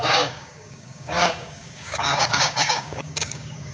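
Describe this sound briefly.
White domestic geese honking: short calls in irregular bursts.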